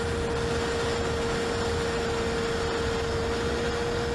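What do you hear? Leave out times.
Electric motor and propeller of an FPV model aircraft, heard through its onboard camera, running at a steady pitch: one held whine over a steady hiss of airflow.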